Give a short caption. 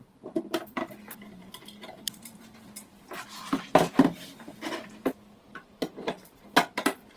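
Clinks, knocks and light scrapes of aluminium frame extrusions being handled and fitted onto a delta 3D printer's base, coming in scattered clusters.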